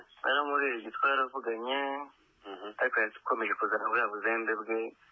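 Speech only: a voice talking, with a thin, narrow sound as over a phone line or radio, and two short pauses.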